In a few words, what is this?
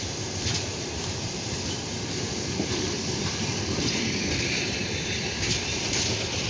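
passenger train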